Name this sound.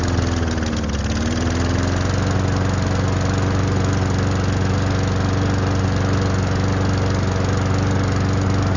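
lawn mower engine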